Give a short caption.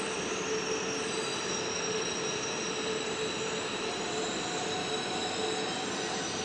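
JR East E4 series Shinkansen train slowing as it pulls into the station. A steady rush of rolling noise is laced with several held whining tones, one low and others high, from the wheels and running gear.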